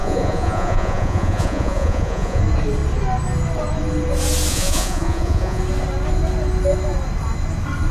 Saundatti, Near Khadi Kendra, Muezzin / bells / insect
India, Karnataka, Saundatti, Muezzin, bells, insect
Karnataka, India, 19 February 2011